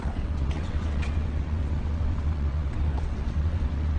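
Tennis racket striking a serve: one sharp pop just after the start, then a fainter knock of the ball about a second later, over a steady low rumble.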